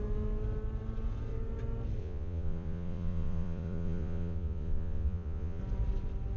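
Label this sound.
car engine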